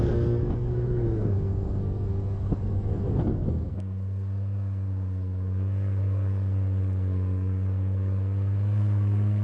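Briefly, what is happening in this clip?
Bowler Challenge Defender's P300 2-litre turbocharged four-cylinder petrol engine through a QuickSilver sport exhaust with quad carbon tips, accelerating on the road. The note rises in pitch as it pulls through two gears, dropping at each upshift.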